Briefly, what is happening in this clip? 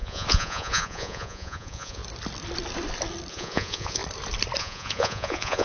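Creek water sloshing and splashing, with scattered knocks and clicks.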